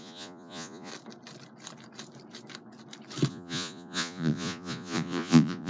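Pizza cutter wheel rolling through a thin-crust pizza on its cardboard box, the crust crunching and crackling in quick irregular bursts. The crunches get louder and more frequent about halfway through.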